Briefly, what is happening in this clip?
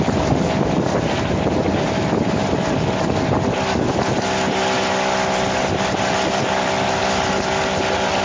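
Boat motor on a chaldonka running steadily under way, heard from aboard, its pitch holding even.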